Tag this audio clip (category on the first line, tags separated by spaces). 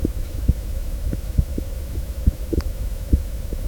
Sound effects > Human sounds and actions
anatomy beat blood body heart heart-beat heartbeat horror medical pulse pumping stethoscope thump